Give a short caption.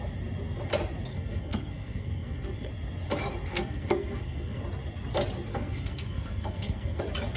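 Irregular small metallic clicks and taps as a snowthrower drive cable's looped end and steel spring hook are worked by hand onto their bracket.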